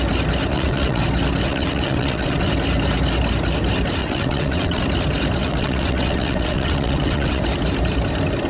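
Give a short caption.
Chris Marine valve seat machining machine running steadily, its rotating cutter machining the seat face of a Yanmar 8N21L cylinder head valve seat under automatic feed, a continuous mechanical whir over a low drone.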